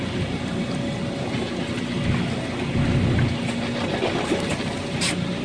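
A small boat's engine running steadily, under a low rumble of wind on the microphone. A brief hiss about four and a half seconds in.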